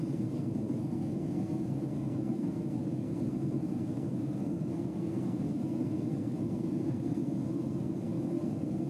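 Steady cabin drone of a Boeing 767 climbing after takeoff: engine and airflow noise heard from a window seat behind the wing, low and even.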